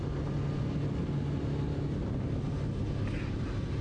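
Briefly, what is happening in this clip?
1996 Suzuki GSX-R750 SRAD's inline-four engine running on the road, heard from the rider's helmet mic under heavy wind noise.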